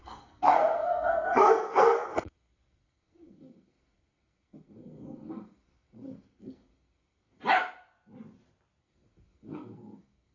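A dog barking and growling: a loud stretch of about two seconds near the start, then a string of short, separate barks and growls with silent gaps between them.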